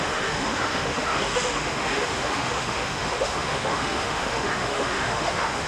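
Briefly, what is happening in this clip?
Small rocky creek trickling and flowing steadily over stones, with a few short bird chirps.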